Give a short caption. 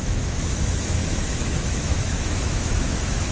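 Steady road noise from a moving vehicle.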